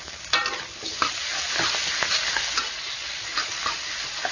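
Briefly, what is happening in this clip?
Vegetables and tomato sauce sizzling in a hot wok while a metal spatula stirs and scrapes them, knocking against the pan in many sharp clicks.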